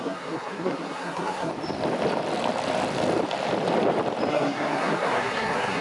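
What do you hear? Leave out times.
Roadside traffic.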